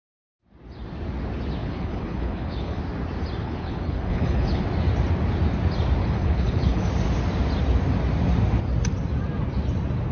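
Outdoor city park ambience: a steady low rumble with birds chirping faintly now and then, starting after a second of silence. A single sharp click about eight and a half seconds in.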